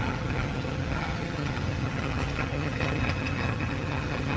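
Craft knife blade scraping along the silicone seam sealer in the inside corner of a glass aquarium, a faint scratching, over a steady low machine hum.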